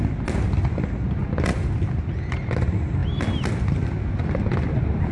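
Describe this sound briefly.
Fireworks display: a rapid, irregular string of sharp bangs and cracks from shells launching and bursting, over a steady low rumble.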